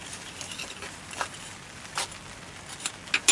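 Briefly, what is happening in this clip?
Metal tongs clinking and scraping against burning charcoal and the clay walls of a mini shichirin grill, in scattered sharp clicks that come in clusters.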